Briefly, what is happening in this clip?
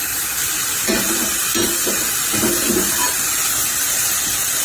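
Ground beef and onion sizzling steadily as they fry in a nonstick pan.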